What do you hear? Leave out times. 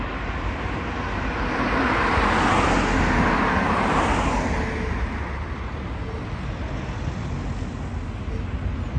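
A vehicle passing by.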